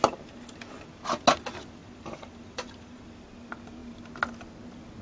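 Light clicks and taps from a soldering iron tip and solder wire worked on the pins of a circuit board: two small clusters in the first second and a half, then a few scattered single ticks. A faint steady hum runs underneath.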